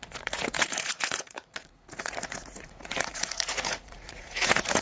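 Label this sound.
foil wrapper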